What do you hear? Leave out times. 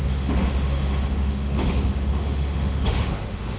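KiHa 120 diesel railcar running along the line, heard from the cab.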